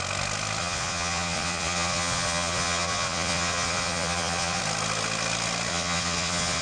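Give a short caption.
Hindustan 80 tractor's diesel engine revving up from slow low thumping.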